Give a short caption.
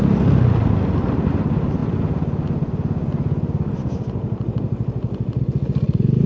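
Motorcycle engine running while riding, with wind and road noise.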